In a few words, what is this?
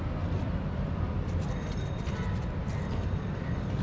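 traffic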